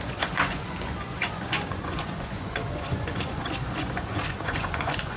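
Small screwdriver turning a screw in the plastic battery-compartment lid of a toy RC stunt car: faint scattered clicks and ticks, with one sharper click about half a second in.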